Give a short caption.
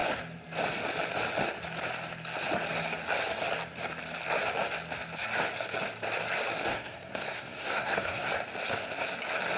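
Plastic packaging wrap crinkling and crackling steadily as hands pull and tear it off crash-bar parts.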